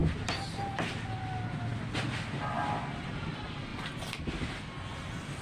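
A steady low rumble with a few sharp knocks, about half a second and a second in and again past four seconds.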